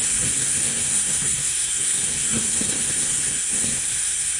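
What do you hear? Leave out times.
Steam hissing steadily from the standing Kitson-built steam motor coach SMC1.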